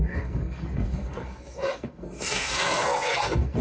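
About a second of hissing rush, past the middle: air escaping from the neck of a blown-up rubber balloon as it is pinched and handled.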